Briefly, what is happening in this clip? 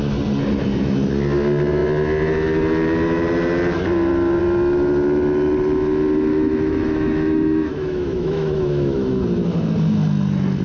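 Ohvale 110 race minibike's single-cylinder four-stroke engine heard from on board at racing speed, its pitch climbing and falling back several times as it accelerates and slows through the corners.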